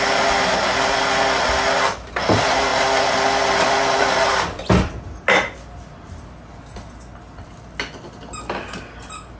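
Small battery-powered electric spice grinder running in two bursts of about two and a half seconds with a short pause between, its motor at a steady pitch. It stops about four and a half seconds in, followed by two sharp knocks, the second the loudest, and then a few light clicks.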